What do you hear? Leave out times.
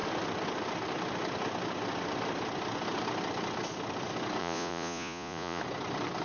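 MAN truck's diesel engine running steadily at low revs as the heavy truck rolls slowly over a small steel pot, with a few sharp knocks as the pot is crushed flat under the tyres.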